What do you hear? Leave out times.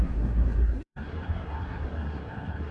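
Outdoor city-centre street noise with a low traffic rumble, broken by three abrupt dropouts at edits.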